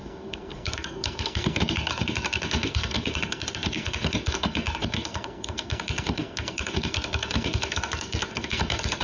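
Typing on a Royal Kludge RK89 mechanical keyboard with its stock Outemu Red linear switches: a fast, continuous stream of keystroke clacks that starts just over half a second in.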